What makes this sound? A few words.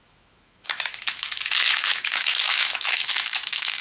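packaging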